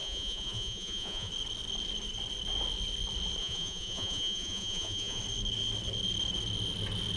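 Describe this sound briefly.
Handheld Geiger counters sounding: a steady high-pitched tone held throughout, with scattered faint clicks, over a low rumble.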